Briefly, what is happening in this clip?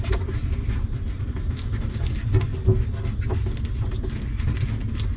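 Newborn puppies suckling at their mother dog's teats: many small wet clicks and smacks over a steady low rumble.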